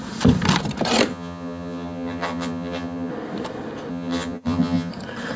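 Handling noise from a video camera being grabbed and moved by hand: a sharp knock about half a second in, then scattered clicks, rubbing and bumps, with a brief dropout near the middle.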